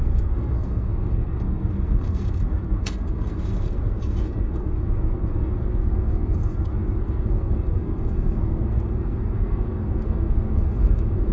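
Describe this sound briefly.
Car driving at highway speed: a steady low rumble of tyre, road and engine noise that does not rise or fall.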